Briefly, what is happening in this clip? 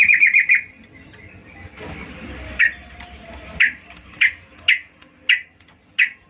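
Yellow-vented bulbul (trucukan), a female calling for a male: short chirps and a run of quick single notes.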